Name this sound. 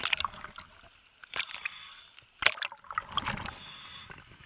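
water splashing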